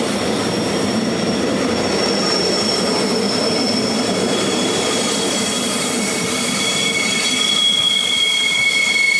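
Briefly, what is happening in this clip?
Metre-gauge Rhaetian Railway passenger train rolling past close by on a curve: a steady rumble of wheels on rails.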